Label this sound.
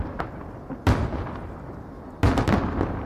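fireworks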